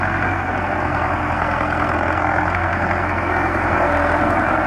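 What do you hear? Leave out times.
Belarus 510 tractor's diesel engine running steadily as it pulls a cultivator through a flooded rice paddy.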